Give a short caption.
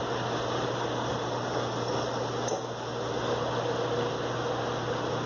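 Steady mechanical hum with a rushing hiss from running aquarium equipment in a fish room.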